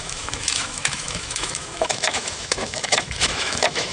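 A small knife cutting and peeling the dry papery skin off an onion, heard as a handful of sharp, irregular crackling clicks over quiet.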